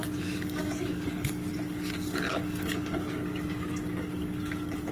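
Aquarium filter running with a steady hum and a faint trickle of water. A single sharp click about one and a half seconds in, with a brief rustle a second later, from handling the fish-food container at the tank.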